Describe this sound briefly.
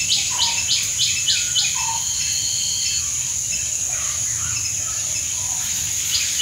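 Outdoor insect and bird ambience.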